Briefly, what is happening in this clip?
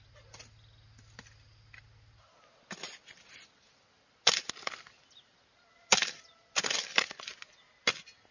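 A hand hoe chopping into dry, stony soil.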